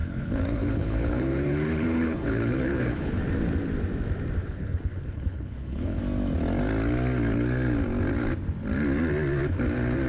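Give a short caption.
Racing ATV (quad) engine heard up close from the machine, revving hard and falling off again and again as the throttle is worked through the corners and straights of a motocross track.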